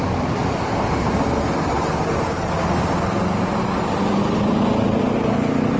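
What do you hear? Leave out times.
Road traffic at an intersection.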